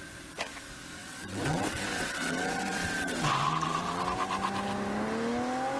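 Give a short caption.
Audi A6 (C6) 2.4-litre V6 engine on its stock exhaust.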